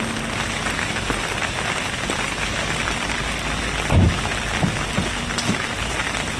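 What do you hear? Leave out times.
Steady rain falling on wet pavement.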